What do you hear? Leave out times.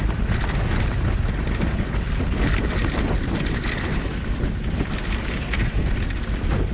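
Wind buffeting an action camera's microphone as a mountain bike rolls along a dirt single track, with scattered clicks and rattles from the bike jolting over stones.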